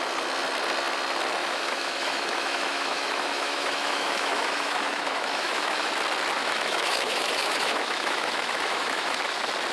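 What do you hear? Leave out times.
Motorcycle engine running at a steady cruising speed, its hum buried under dense wind and road noise.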